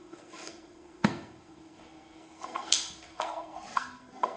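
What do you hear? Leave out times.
Scattered light clicks, taps and short scrapes of wooden pipe-organ action as a thin sandpaper-faced stick is drawn between the pallets and the Swell soundboard, cleaning debris off the pallets.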